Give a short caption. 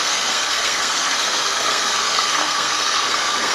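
Bath tap running steadily into a filling tub, an even rushing hiss of water.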